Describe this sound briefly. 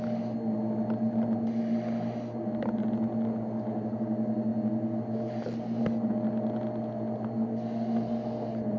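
Shark upright vacuum cleaner running on carpet.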